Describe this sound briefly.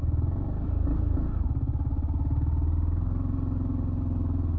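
Yamaha MT-15's 155 cc single-cylinder engine running under load as the motorcycle climbs a dirt hill track, its note rising and falling a little with the throttle.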